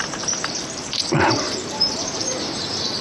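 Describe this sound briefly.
Outdoor ambience of footsteps on sandy gravel with faint bird chirps.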